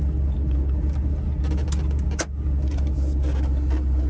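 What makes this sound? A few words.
truck engine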